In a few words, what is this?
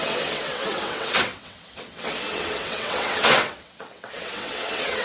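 cordless drill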